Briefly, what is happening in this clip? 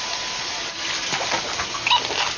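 Two ferrets wrestling, one mounting the other and biting at its neck, their bodies scuffling over a fleece mat and blanket.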